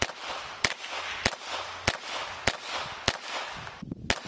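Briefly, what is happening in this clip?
Volquartsen ENV-9 semi-automatic .22 LR pistol firing.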